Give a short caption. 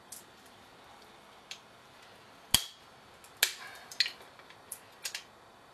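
Sharp metallic clicks and clinks at irregular intervals as locking pliers grip and work at the Woodruff key in an alternator shaft to prise it out.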